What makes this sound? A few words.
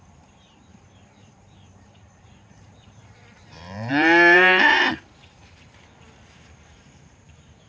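cow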